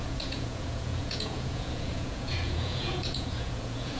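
A few faint, sharp clicks from a computer mouse and keyboard, four or so spread out over the seconds, over a low steady hum.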